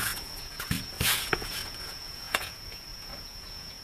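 Hands handling cloth and material on a cloth-covered table: soft rustling and a few light taps as a ruler is set down, over a faint steady high-pitched whine.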